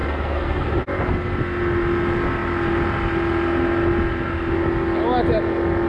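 Outboard motor driving an open wooden fishing boat along at a steady speed, with one short dropout in the sound about a second in.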